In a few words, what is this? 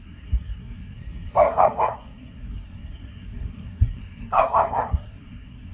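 dog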